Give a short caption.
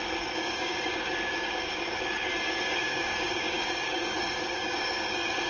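A machine running steadily, a constant hum and whine with several fixed high tones that never change.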